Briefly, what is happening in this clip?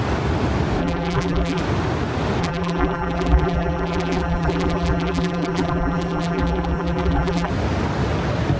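Niagara River rapids rushing: a loud, steady, unbroken noise of white water.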